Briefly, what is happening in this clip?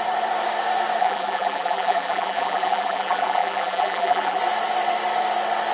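Hair dryer running steadily with an even whine.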